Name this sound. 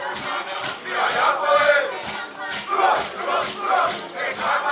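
group chant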